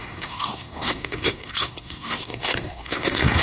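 Gloved hand rummaging in a plastic bag of dry multigrain cereal rings: scattered crinkles of the bag and small, irregular crunchy clicks of the cereal pieces, with one sharper click near the end.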